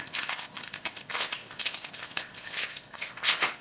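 Crinkling of a thin plastic blister pouch as hands handle it and peel it off an ink cartridge, in a run of irregular short crackles.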